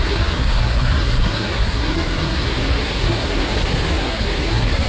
石岡水壩, Shigang Dist., Taichung City - barrage dam
a concrete gravity barrage dam, Binaural recordings, Sony PCM D100+ Soundman OKM II